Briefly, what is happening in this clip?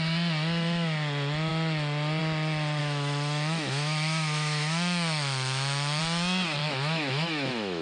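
Stihl MS 382 chainsaw cutting through a rain tree log.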